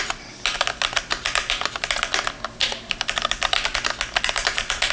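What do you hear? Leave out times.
Typing on an IDOBAO ID80 75% mechanical keyboard fitted with Gateron Yellow KS3 linear switches, PBT Cherry-profile keycaps and EVA foam for sound dampening. The keystrokes come in a rapid run, broken by a few brief pauses.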